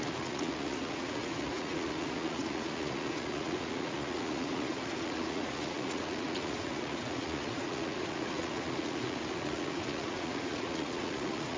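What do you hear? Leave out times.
A steady rushing noise that holds the same level throughout, without breaks or distinct knocks.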